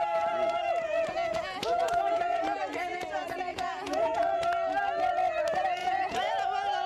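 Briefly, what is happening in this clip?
Several women singing together with hand claps keeping time, their voices holding long notes.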